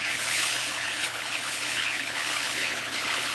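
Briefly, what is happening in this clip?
A few knocks and clatters of handling.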